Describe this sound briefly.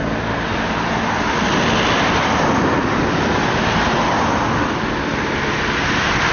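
A string of team cars and a motorcycle driving past close by, one after another, the engine and tyre noise swelling and fading with each pass.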